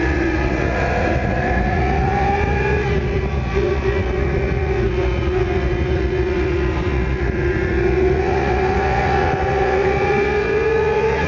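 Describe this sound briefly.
Sport motorcycle engine heard from onboard.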